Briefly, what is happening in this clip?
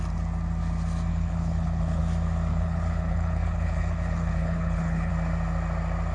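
Case IH Magnum 8940 tractor's diesel engine running steadily as it pulls a loaded grain cart up to a grain truck, growing louder as it nears.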